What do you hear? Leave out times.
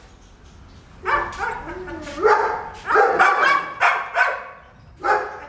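Dogs barking: about a dozen short, sharp barks in uneven clusters.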